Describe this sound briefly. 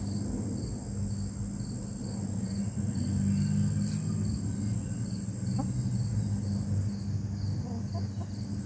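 Hens clucking low and softly.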